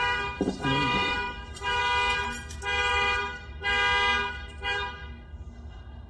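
Car alarm sounding the car's horn in repeated blasts, about one a second, each lasting under a second; the blasts stop about five seconds in.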